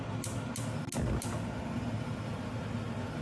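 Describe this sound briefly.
A metal pressure cooker pot being handled.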